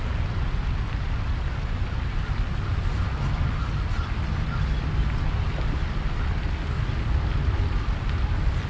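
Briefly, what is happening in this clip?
Wind rumbling on the microphone over a steady, even hiss, with no distinct events.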